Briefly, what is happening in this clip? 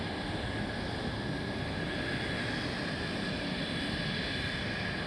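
Jet aircraft engine running steadily, a constant high whine over a rumble.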